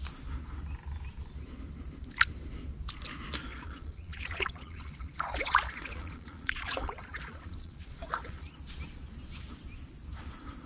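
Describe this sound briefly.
Steady high-pitched chorus of trilling insects such as crickets, over a low rumble.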